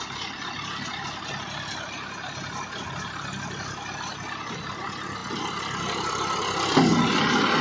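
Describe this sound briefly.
Massey Ferguson 241 DI tractor's three-cylinder diesel running under load as it tows a small round baler through straw.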